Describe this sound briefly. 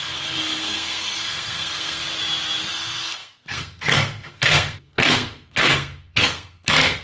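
Cordless drill-driver driving screws through a plywood panel into its timber frame.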